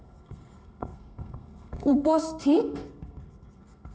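Felt-tip marker scratching and squeaking across a whiteboard in short writing strokes. About two seconds in, a woman's voice speaks briefly over it, and that is the loudest sound.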